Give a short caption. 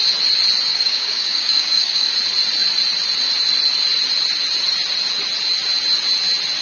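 Steady night-time insect chorus.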